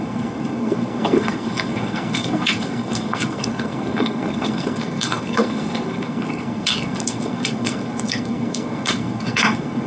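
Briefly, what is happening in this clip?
Close-miked eating of snow crab legs: shells cracking and being picked apart by hand, with wet chewing and mouth sounds.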